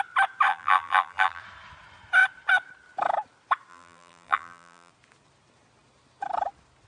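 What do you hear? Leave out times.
Wild turkeys calling loudly: a quick run of about six sharp notes, a few scattered single notes.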